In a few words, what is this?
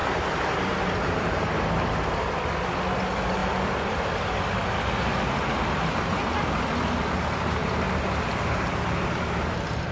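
truck engine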